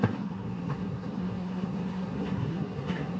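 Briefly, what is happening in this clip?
Hyundai 220 crawler excavator's diesel engine running at a steady low hum while its bucket digs into a rocky earth bank, with scattered knocks and clatter of rock and soil.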